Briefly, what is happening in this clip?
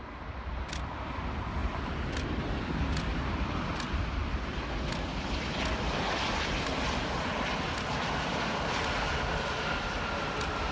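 Steady traffic hum.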